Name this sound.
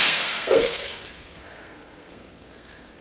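hiss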